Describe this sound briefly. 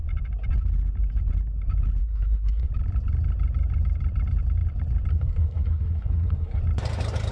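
Cessna 172P's Lycoming four-cylinder engine idling on the ground before taxi, heard inside the cabin.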